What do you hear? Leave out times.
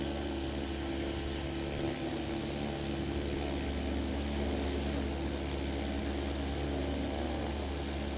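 FLY WING Bell 206 scale RC helicopter running with its rotors spinning, a steady high-pitched whine over a rotor hum whose pitch wavers as the throttle and blades are worked. Its tail rotor has been modified to cut its noise.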